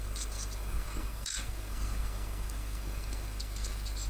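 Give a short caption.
Small metal clicks and light scrapes at irregular intervals as the code discs and spacers of an Abloy Easy disc-detainer cylinder lock are handled and worked off the core, over a low steady hum.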